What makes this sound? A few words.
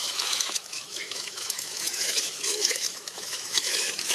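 dry leaves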